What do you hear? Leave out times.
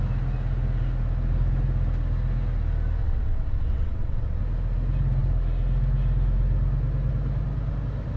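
Isuzu 10-wheeler dump truck's diesel engine heard from inside the cab as the truck drives up a slope, a steady low drone whose note shifts a few times.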